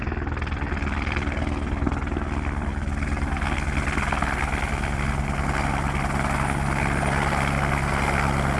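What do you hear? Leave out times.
Single-engine AS350 Écureuil helicopter coming in to land: its rotor and turbine run steadily and grow louder as it nears, hovers and sets down on the pad.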